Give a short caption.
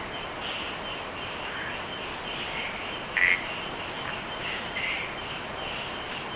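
Chorus of frogs and insects: a steady high insect drone.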